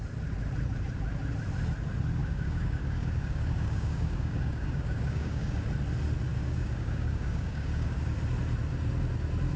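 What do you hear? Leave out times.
Suzuki GSX-R1000 inline-four engine running at low revs, a steady low drone, as the bike creeps through stopped traffic alongside other motorcycles and a truck; the engine is running hot, at about 82–86 degrees.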